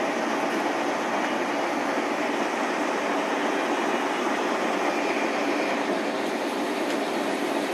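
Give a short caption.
Wirtgen cold milling machine running.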